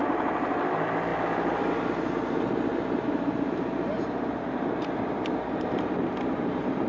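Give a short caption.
Boat engine running steadily under way, over a constant rush of wind and water.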